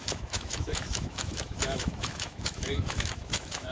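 Rapid footfalls of running shoes on packed dirt, a quick, even patter of several steps a second, as an athlete sprints in place against a resistance harness.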